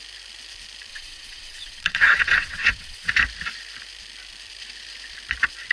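The hatch cover of a Traxxas Spartan RC boat being lowered and pressed shut on the hull, heard close up as a quick run of clicks and knocks about one and a half seconds in, then a couple more near the end, over a steady hiss.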